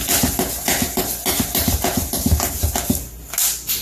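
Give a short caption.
Wooden spoon stirring a thick, half-cooked rice-flour and tapioca batter in a bowl, knocking against the sides.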